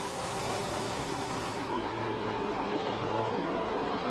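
Jet airliner engines running: a steady rumble with a constant low hum. The high hiss drops away about two seconds in.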